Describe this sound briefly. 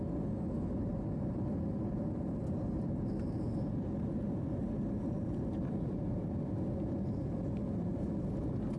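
Steady cabin noise of an airliner climbing after takeoff, heard from inside the cabin: an even jet-engine and airflow rumble with a steady hum running through it.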